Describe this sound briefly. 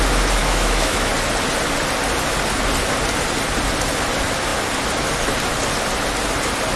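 Heavy rain falling steadily in a storm.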